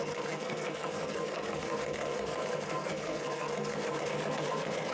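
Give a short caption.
Reads Z233 electric zigzag sewing machine running steadily, stitching through four layers of sailcloth.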